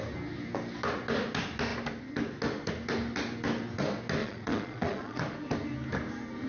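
Rapid hammering: about twenty quick, even strikes, roughly four a second, starting about a second in and stopping shortly before the end.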